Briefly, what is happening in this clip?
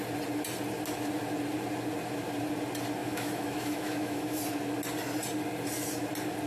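Metal spoon stirring sauce in a nonstick frying pan, with scattered scrapes and taps against the pan, over a steady hum.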